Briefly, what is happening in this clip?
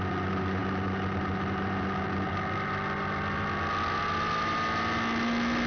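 Suzuki Hayabusa 1300 inline-four motorcycle engine with an Akrapovic exhaust, running in a race car at speed.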